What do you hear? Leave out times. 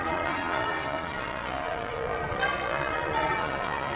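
Change ringing on St Paul's Cathedral's ring of twelve church bells, a continuous, dense peal of many overlapping bell strikes at different pitches.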